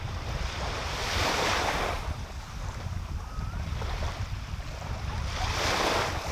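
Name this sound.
ocean waves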